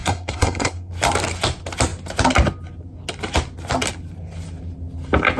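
A deck of tarot cards being shuffled by hand: a run of sharp card slaps and clicks at an uneven pace, with a brief rush of sliding cards about a second in, over a low steady hum.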